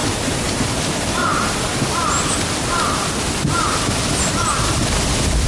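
A crow cawing five times in a steady series, faint against a quiet outdoor background, with thin high chirps of small birds. A single sharp tap about two thirds of the way through.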